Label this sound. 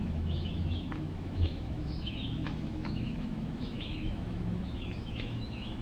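bird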